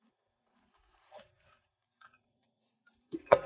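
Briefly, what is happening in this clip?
Pencil scratching on paper in a few short, faint strokes as it traces around a small glass bowl.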